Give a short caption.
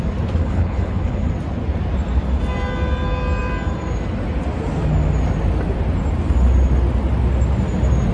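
City square ambience: a steady low rumble of distant traffic.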